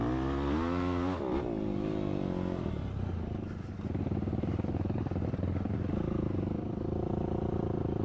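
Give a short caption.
Yamaha YFZ450R quad's single-cylinder four-stroke engine revved hard, its pitch climbing and falling over and over under changing throttle, with knocks and clatter from the machine being ridden through brush and branches.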